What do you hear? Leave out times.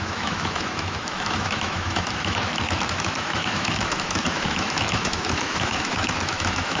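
HO scale model trains, an EF65-hauled freight and an E5 Shinkansen, running across a model truss bridge on KATO Unitrack.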